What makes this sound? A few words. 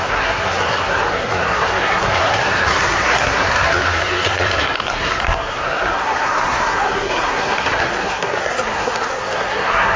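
train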